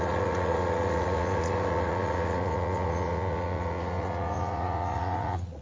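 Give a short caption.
Förster-Technik automatic milk feeder mixing a batch of lamb milk replacer: its motors run with a steady whine while powder drops and water pours into the mixing bowl.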